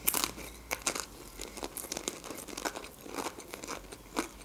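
Close-miked biting and chewing of crunchy food: a bite, then irregular crisp crunches with the mouth closed.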